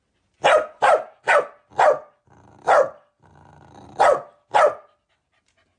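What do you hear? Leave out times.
A corgi barking at a rubber chicken toy: about a dozen short, sharp barks, singly and in quick pairs, with short pauses between.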